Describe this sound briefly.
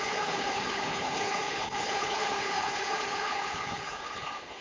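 Multiple-unit passenger train passing close by and running away.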